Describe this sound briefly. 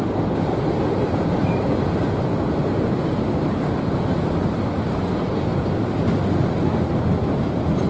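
Freight cars of a mixed manifest train rolling past.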